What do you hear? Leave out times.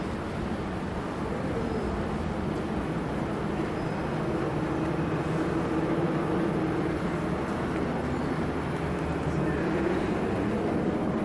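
Steady outdoor city noise.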